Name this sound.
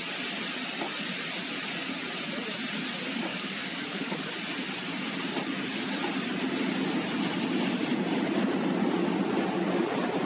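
train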